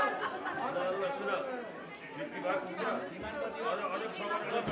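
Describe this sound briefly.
Overlapping chatter of a group of people talking at once in a large hall, with no single voice standing out.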